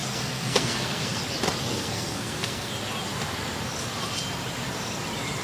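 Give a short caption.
Outdoor background with a steady low hum and scattered faint bird chirps.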